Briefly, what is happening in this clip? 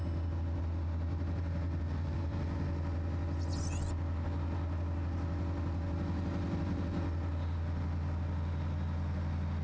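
Diamond DA20 light aircraft's four-cylinder piston engine and propeller at takeoff power, a steady loud drone heard from inside the cockpit through the takeoff roll and climb-out.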